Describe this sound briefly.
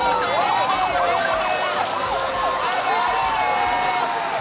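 Several sirens wail at once, their pitches slowly sliding up and down and crossing each other, over shouting and cheering from roadside spectators as the race passes.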